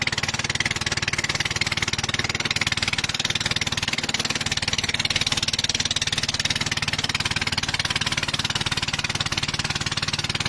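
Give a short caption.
Small fishing boat's engine running steadily under way, with wind and water noise over it.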